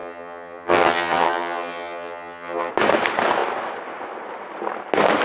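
Three loud aerial firework shells bursting about two seconds apart, each bang followed by crackling and a fading rumble.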